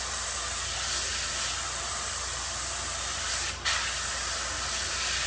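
Airbrush spraying paint onto an RC car body at about 30 PSI: a steady hiss of air and paint, with a brief break about three and a half seconds in.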